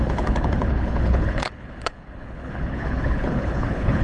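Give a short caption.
Jeep Wrangler driving along a dirt off-road trail: engine running with tyre and trail noise, and sharp knocks and rattles from the vehicle jolting over rough ground.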